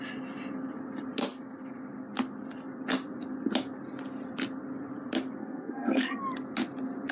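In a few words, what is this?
slime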